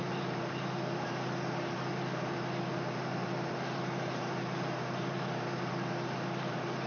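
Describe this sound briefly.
Diesel train's engine idling at a standstill: a steady hum with one strong held tone over it.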